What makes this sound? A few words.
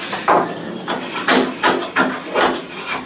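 knife carving wood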